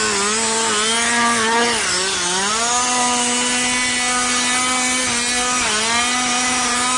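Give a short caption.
Radio-controlled buggy's small two-stroke engine, heard from a camera mounted on the car, revving up and down repeatedly as it drives, under a constant rushing noise.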